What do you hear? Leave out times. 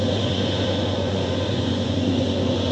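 Jet engines of a taxiing Boeing 737 airliner running steadily, a constant whine and rumble.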